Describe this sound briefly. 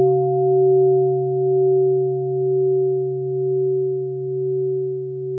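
A Buddhist bowl bell rings.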